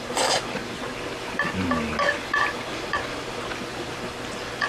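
Eating sounds: chopsticks clicking against a dish of yakisoba about five times, each a short sharp tick with a faint ring, after a short rush of noise near the start.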